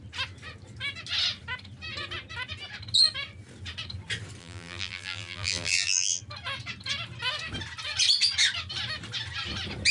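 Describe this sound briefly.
Zebra finches bathing in a shallow water dish: repeated short splashes and wing flutters as they dip in, mixed with frequent high calls from the flock.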